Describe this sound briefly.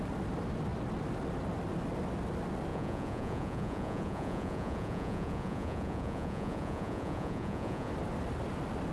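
Heavy rain falling steadily: an even, unbroken rush, deeper than it is hissy, with no single drops or rumbles standing out.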